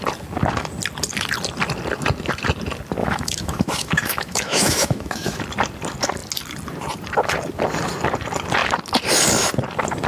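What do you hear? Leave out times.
Close-miked chewing and slurping of stir-fried yakisoba with thick, slippery glass noodles: a dense run of wet clicks, smacks and sucking sounds.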